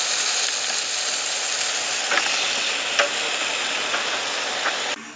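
Meat sizzling on a barrel grill, with a few sharp clicks of metal tongs as the pieces are turned. The sizzle cuts off suddenly near the end.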